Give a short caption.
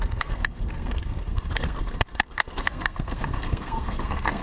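2015 Giant Reign Advanced mountain bike ridden fast over a rough dirt trail: a steady rumble of tyres and wind, broken by many sharp, irregular clicks.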